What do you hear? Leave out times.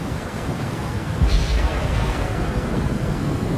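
Heavy rain in a storm: a steady rushing hiss.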